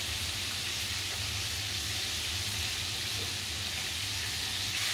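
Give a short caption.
Breaded chicken pieces frying in hot oil in a pan.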